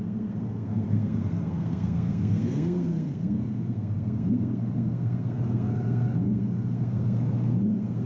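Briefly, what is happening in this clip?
Lamborghini engine idling and revved again and again in short blips, each one rising and falling in pitch.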